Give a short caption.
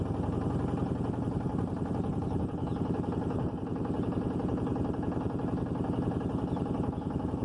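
Motorboat engine running steadily, with an even rapid pulsing, heard from on board the boat.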